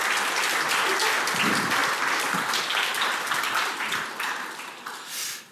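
A congregation applauding, a dense patter of many hands clapping that thins out and dies away about five seconds in.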